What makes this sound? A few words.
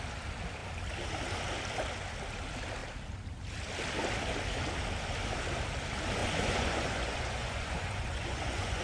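water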